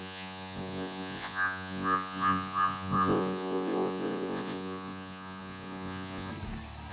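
A crow cawing four times in quick succession, then fainter caws later, over a steady high-pitched hiss.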